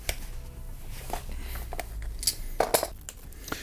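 Steel wrenches clinking and clicking against a brass radiator valve's union nut as the nut is worked loose, a few separate sharp metallic clicks.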